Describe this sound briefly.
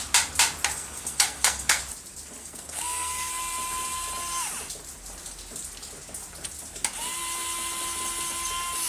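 Aerosol spray paint can being shaken, its mixing ball rattling in a run of quick clicks.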